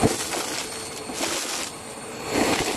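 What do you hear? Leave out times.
Bagless upright vacuum cleaner running over a rug and sucking up small hard debris (plastic bits, beads, buttons, puzzle pieces), which crackle and rattle as they are pulled up into the clear dust cup. A steady motor tone sits under many quick irregular clicks, played back at double speed.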